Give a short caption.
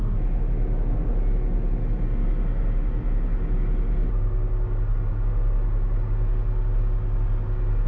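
John Deere 8870 four-wheel-drive tractor's engine running steadily under load while pulling a disc, a deep, even drone.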